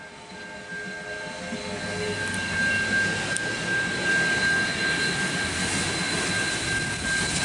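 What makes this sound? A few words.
steam whistle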